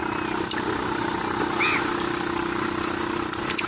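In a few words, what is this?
air pump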